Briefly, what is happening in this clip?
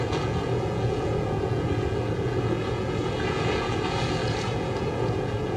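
Fishing boat's engine running steadily at sea, a constant drone over a low rumble of wind and waves.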